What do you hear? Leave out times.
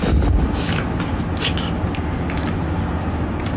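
Shiba Inu puppy mouthing and play-biting a person's hand, with scuffling and a few short sharp knocks.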